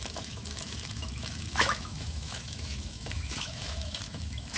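A bowlful of live, drained climbing perch fingerlings wriggling wet against a steel bowl and being stirred by hand, a faint patter of dripping water, with two sharper splashes, about two seconds in and near the end.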